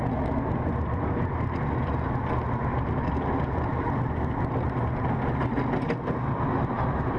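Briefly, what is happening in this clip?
Zierer Tivoli family coaster train rolling along its steel track, a steady rumble of the wheels heard from on board the train.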